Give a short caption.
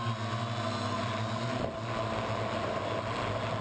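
Multirotor drone's electric motors and propellers humming steadily in flight, heard close from the onboard camera, with small shifts in pitch.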